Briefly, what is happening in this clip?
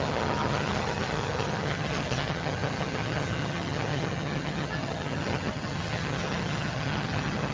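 Model freight train running steadily, its cars rolling over the track and across a steel truss bridge.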